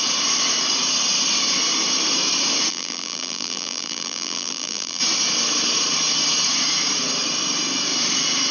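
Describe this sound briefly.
Forest insect chorus, cicadas and the like.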